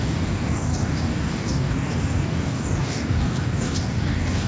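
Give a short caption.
Steady outdoor city street noise, a dense hum of traffic and a crowd, with many short high chirps of small birds over it.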